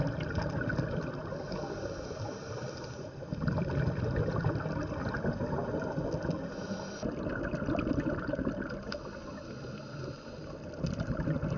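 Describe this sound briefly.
Scuba breathing heard underwater.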